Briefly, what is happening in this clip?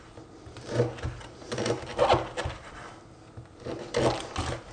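Chef's knife sawing and chopping through a stale, hard-crusted baguette on a bamboo cutting board, in a run of separate, irregular strokes with the blade knocking on the wood.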